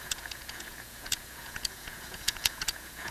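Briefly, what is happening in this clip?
Cyclocross bike rattling over a rough grass and dirt track: scattered clicks and knocks from the bike.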